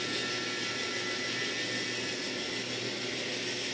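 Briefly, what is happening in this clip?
N-scale model train running: the steady whir of the model diesel locomotive's motor and gears with its wheels clicking along the rails, getting a little louder as it comes closer.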